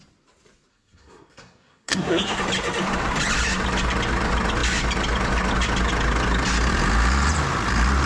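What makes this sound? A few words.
diesel engine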